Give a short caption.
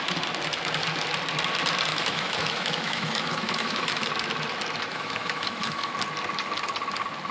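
OO gauge model of a two-car class 108 diesel multiple unit running on the track.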